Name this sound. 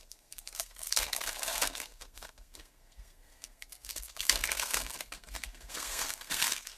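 card pack wrapper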